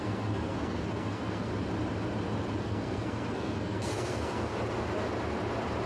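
Diesel engine of a DANA self-propelled howitzer idling steadily, a low hum. A brief hiss comes in about three and a half seconds in.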